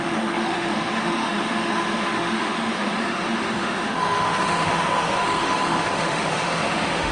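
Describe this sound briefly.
iRobot Roomba i7+ robot vacuum running as it drives across a tile floor to its base, a steady mechanical hum.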